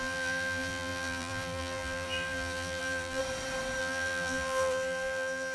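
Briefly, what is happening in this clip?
CNC router spindle running at a steady high-pitched whine while its bit cuts into a wooden panel, with a hiss of cutting underneath.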